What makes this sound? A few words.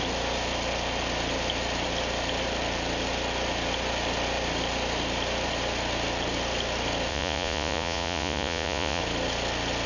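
snowblower engine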